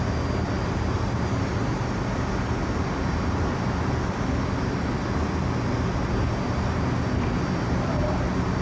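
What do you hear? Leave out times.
Steady hum of a desktop PC's cooling fans running just after power-on, while the machine waits at a dark screen on its first start with a new CPU fitted.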